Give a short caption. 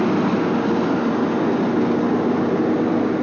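Heavy diesel truck engine running steadily, growing gradually louder, with a few held hums that step up or down in pitch now and then.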